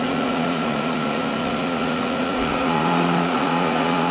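Manual milling machine running, its end mill plunged into a metal plate and cutting to finish a slot: a steady machine hum with several held tones, a little louder from about three seconds in.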